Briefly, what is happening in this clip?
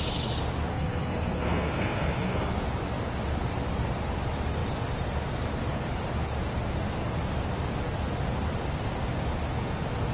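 Insects singing: a steady, high-pitched trill that runs on without a break.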